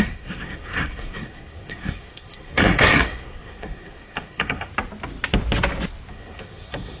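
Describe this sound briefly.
Hand-tool work on a plywood board: scattered clicks, knocks and clatter of tools and parts being handled and set down.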